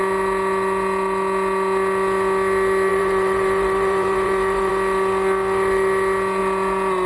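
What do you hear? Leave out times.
Electric motor and propeller of an FPV flying wing whining steadily in flight, the pitch stepping down slightly a few times as the throttle is eased, with wind rushing past.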